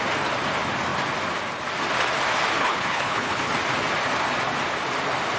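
Heavy rain falling steadily, an even hiss that swells a little louder about one and a half seconds in.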